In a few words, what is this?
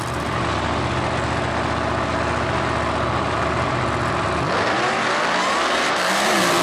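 race car engine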